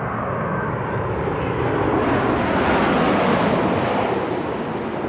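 An airplane passing low overhead: a loud engine rush that swells to a peak about three seconds in and then fades away.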